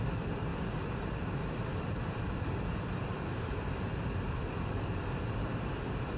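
Steady low rumble of a car driving slowly on a snow-covered road, heard from inside the cabin: tyre and engine noise with no sudden events.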